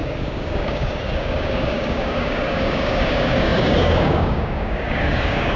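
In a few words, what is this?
wind noise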